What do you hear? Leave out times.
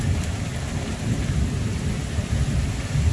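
Heavy monsoon rain pouring steadily.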